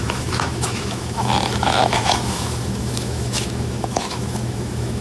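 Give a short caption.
Cookie-dough cloud cream slime stretched and pulled out of its jar by hand, giving faint sticky crackles and small pops.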